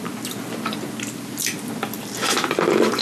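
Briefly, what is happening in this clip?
Biting into and chewing a piece of corn on the cob, close to the microphone.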